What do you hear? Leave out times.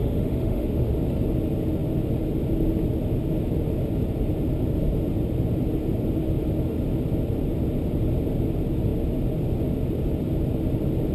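Steady low rumble inside the cabin of a Boeing 747-400 taxiing, its General Electric CF6-80C2 turbofans at low taxi thrust.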